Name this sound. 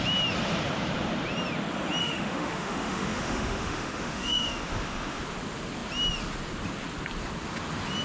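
ocean surf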